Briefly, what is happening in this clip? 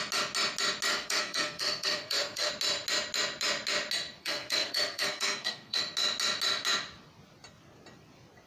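Hammer tapping a small hand chisel on an anvil to cut the mouth line into a copper snake's head.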